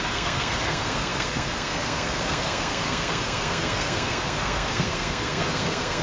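Steady, even rushing noise with no pauses or distinct events.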